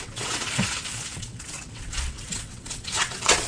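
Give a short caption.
Plastic trading-card pack wrappers being crinkled and torn open by hand, an irregular crackling with short sharp rips.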